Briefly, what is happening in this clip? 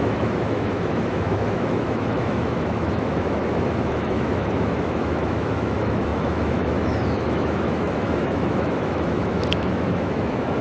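Flash-flood water flowing across a road: a steady rushing noise.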